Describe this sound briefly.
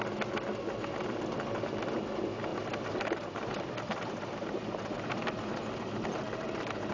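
GMC 4x4 truck heard from inside the cab on a gravel dirt road: steady engine and tyre noise, with frequent clicks and rattles throughout.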